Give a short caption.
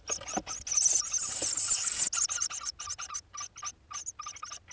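Hoopoe nestlings inside a nest box giving high, hissing begging calls in several short bouts. Between the bouts come rapid scratching and scraping as they clamber on the box walls.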